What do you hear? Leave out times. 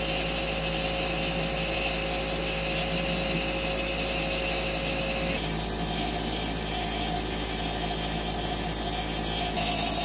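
Compressor nebulizer running steadily, a continuous mechanical hum and hiss as it drives mist through the medication cup.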